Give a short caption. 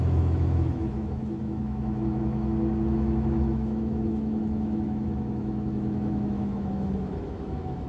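Cummins ISC diesel engine and Allison automatic transmission of a 2001 New Flyer D30LF city bus, heard from inside the cabin: a steady low drone.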